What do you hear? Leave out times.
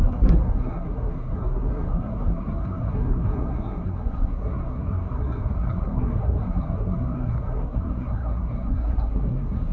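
Steady low rumble of a car's engine and tyres heard from inside the cabin while driving on city streets.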